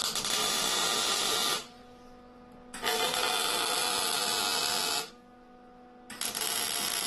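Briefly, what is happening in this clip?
MIG welder tack-welding steel tubing.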